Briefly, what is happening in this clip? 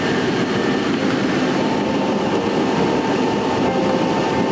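Steady drone of the C-141B's four Pratt & Whitney TF33 turbofan engines and rushing airflow heard inside the aircraft in cruise flight, with faint steady tones over a constant wash of noise.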